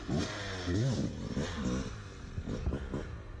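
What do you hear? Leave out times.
Dirt bike engine revved in several short throttle blips, the pitch rising and falling with each one.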